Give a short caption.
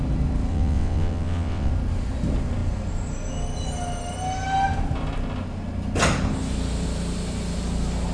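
Stockholm Metro C6 train car running on the rails with a steady low rumble.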